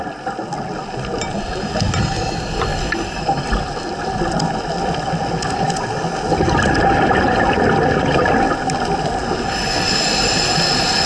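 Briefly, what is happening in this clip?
Scuba diver breathing through a regulator, recorded underwater.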